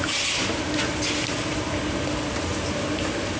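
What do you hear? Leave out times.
Commercial kitchen at work.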